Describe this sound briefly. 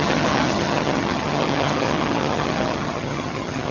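Wind and sea waves.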